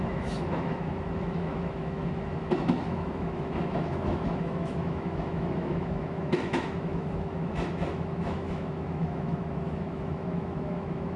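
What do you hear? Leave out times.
Shin-Keisei electric train heard from inside the cab: a steady hum with scattered clicks.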